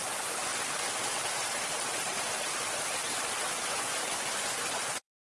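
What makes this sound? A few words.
stream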